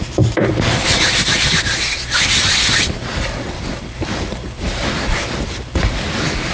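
Hands kneading a sticky bread dough on a floured silicone baking mat: the dough is pushed, folded and pressed against the mat with a steady rubbing sound and a few soft knocks.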